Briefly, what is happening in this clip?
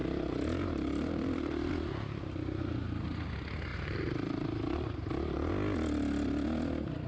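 2007 Suzuki RM-Z450 motocross bike's single-cylinder four-stroke engine at race pace, revving up and easing off repeatedly with throttle and gear changes. Heard from the rider's own position on the bike.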